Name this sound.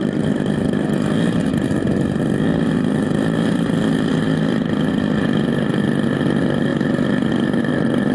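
model aircraft engine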